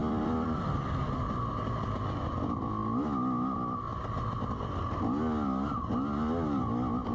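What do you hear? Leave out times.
2020 TM EN300 TPI two-stroke dirt bike engine revving up and down over and over while riding a trail.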